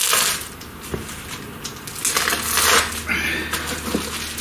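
A knife slicing through plastic packaging wrap and tape on a long wrapped rail, with crinkling and tearing in a few short bursts, the loudest just after the start.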